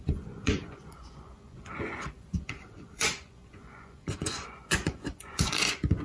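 Plastic Lego-style building bricks clicking and clattering as they are handled and picked through, with irregular sharp clicks and a few short rustles.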